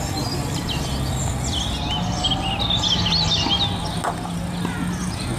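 Birds chirping and singing over a steady low background hum. About three and a half seconds in comes a single sharp click, the loudest sound here.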